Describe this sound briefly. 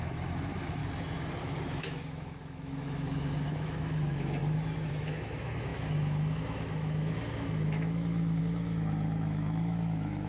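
Diesel engines of a Komatsu hydraulic excavator and a six-wheel dump truck running steadily while dirt is loaded.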